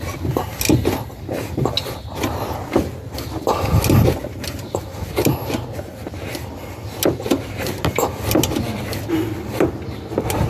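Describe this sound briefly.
Irregular clinks and knocks, about a dozen, from tools and engine parts being handled during work on the exposed timing-chain end of a Nissan YD25 diesel, over a low steady hum.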